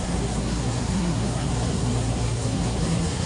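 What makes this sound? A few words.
train door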